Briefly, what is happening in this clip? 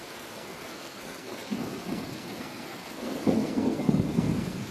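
Steady rain falling.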